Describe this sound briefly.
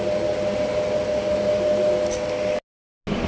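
Electric fan running.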